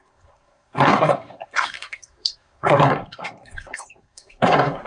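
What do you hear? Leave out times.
Bell peppers being washed by hand in a steel bowl of water.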